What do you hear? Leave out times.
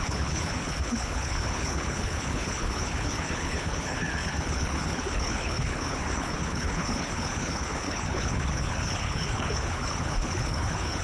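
Insects chirring steadily in a high, finely pulsing trill over a low rumble.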